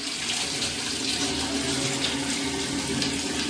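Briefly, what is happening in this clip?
Water running from a chrome wall-mounted kitchen sink mixer tap.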